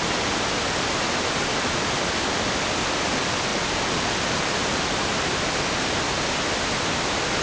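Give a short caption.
Steady, even hiss with no other sound: the self-noise of a model rocket's onboard camera lying in the ground after the rocket crashed.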